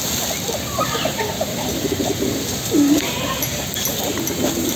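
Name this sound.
chicken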